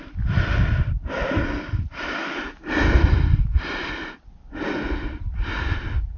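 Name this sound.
breathing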